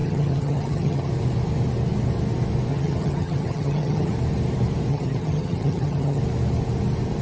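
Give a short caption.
Steady low machinery hum of a moored ship, an even drone with a steady pitch that does not change.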